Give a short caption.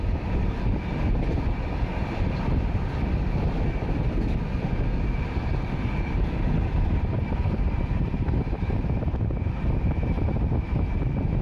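Running noise of an Indian Railways train heard from inside the coach at an open barred window: a steady loud rumble and clatter of wheels on rail, with a faint steady high whine.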